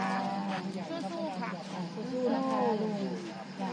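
Indistinct talking from people standing close by, with one long falling vocal sound a couple of seconds in, over a steady low hum.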